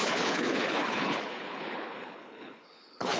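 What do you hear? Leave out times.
24-shot 500 g consumer firework cake firing shot after shot.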